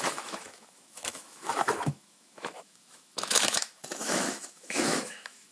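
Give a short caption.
Graphics card box and packaging being handled and opened.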